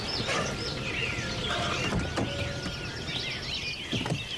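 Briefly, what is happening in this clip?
A car drives up on a dirt drive and comes to a stop.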